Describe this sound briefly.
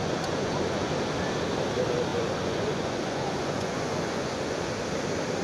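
Surf breaking and washing onto a sandy beach: a steady rushing noise of small waves.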